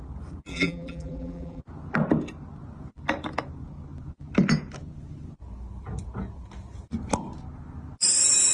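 Short clinks and knocks of ceramic plates and food being handled on a table, several separate strikes. Near the end, a steady high hiss for about a second and a half.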